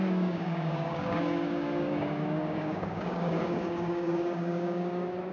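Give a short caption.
Peugeot 9X8 Le Mans Hypercar's 2.6-litre twin-turbo V6 running at speed on track.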